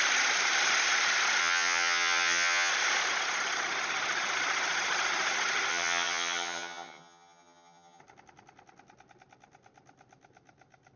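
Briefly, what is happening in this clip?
Celtic Fireworks 'Spin On This' Catherine wheel burning: a short loud burst with a falling whistle as it lights.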